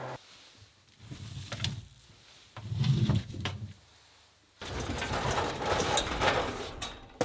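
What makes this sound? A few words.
grill lid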